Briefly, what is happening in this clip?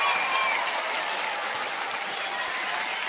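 Large theatre audience applauding, with a few high calls rising over the dense clapping.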